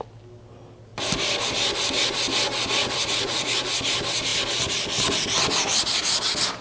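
Sandpaper rubbed by hand over a veneered wood panel in quick, even back-and-forth strokes. It starts about a second in and stops near the end. The paper is being worked over still-wet shellac to force fresh sanding dust into the grain as pore filler.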